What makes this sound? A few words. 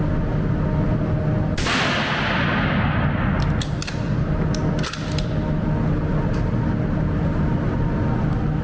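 rifle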